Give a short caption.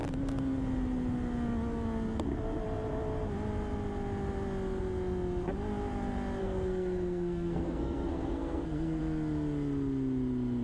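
Kawasaki ZX-10R inline-four engine under way, its note rising and falling with the throttle and dropping suddenly at gear changes, over a steady rush of wind and road noise.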